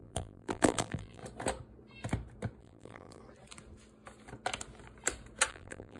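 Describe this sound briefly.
Hard plastic clicks and knocks as the black lid of a Ninja food processor is handled and fitted onto the loaded bowl, snapping into place. Irregular taps and clatters.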